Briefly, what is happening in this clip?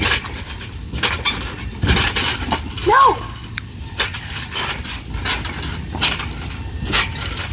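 Repeated bouncing on a trampoline.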